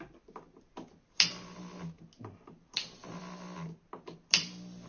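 Three sharp clicks about a second and a half apart. Each is followed by about a second of the Dolce Gusto coffee machine's vibratory pump buzzing, which then cuts out. The pump runs but draws no water, because its intake is clogged.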